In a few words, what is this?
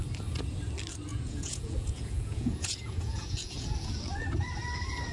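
rooster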